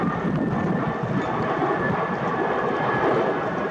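Jet airliner engines running, with a faint high whine that slowly falls in pitch, heard through wind buffeting the microphone.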